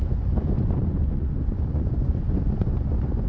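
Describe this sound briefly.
Wind buffeting the microphone: a steady, loud low rumble, over the noise of a vehicle driving slowly on asphalt, with a few faint ticks.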